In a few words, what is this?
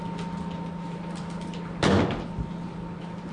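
door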